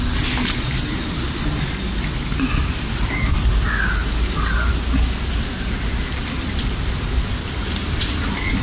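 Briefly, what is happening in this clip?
Insect chirring, a steady high-pitched trill with a fine, fast pulse, with a few faint short bird chirps and low rumble of wind on the microphone.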